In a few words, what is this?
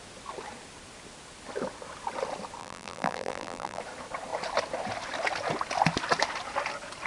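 dog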